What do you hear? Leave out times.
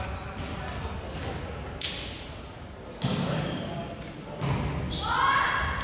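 Indoor basketball game in a large, echoing gym: a basketball bouncing on the hardwood court amid players' and onlookers' voices.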